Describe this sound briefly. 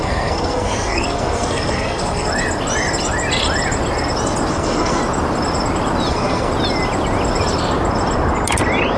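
Rural outdoor ambience: birds chirping in short rising calls over a steady high insect drone and a constant background hiss.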